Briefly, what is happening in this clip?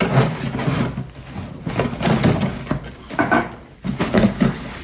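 A sealed cardboard shipping box being opened and unpacked by hand: flaps pulled back, with rustling, crinkling and light knocks of cardboard and packing paper.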